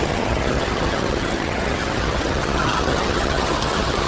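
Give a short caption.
Surf breaking and washing up a sandy beach as a steady rush, with gusts of wind rumbling on the microphone.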